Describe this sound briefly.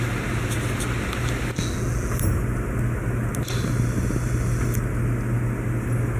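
Steady low hum with an even hiss, like machine noise running in a room, with a few faint clicks.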